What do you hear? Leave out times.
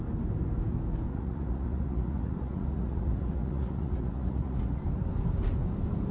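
Interior noise of a Mitsubishi Xpander cruising at highway speed: steady tyre and road rumble with a faint engine drone.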